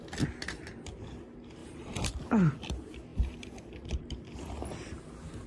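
Small die-cast toy cars being picked up and set down by hand: light, scattered clicks and clatter of metal and plastic. A short whine falling steeply in pitch comes about two and a half seconds in.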